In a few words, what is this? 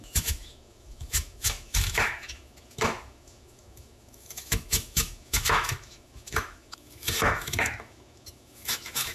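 knife chopping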